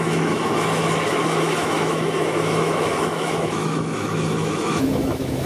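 Steady engine hum over rushing sea and spray noise; about five seconds in the sound cuts to a different, slightly higher hum.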